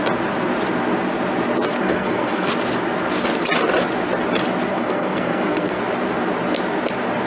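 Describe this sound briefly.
Scissors cutting paper: scattered small snips and clicks.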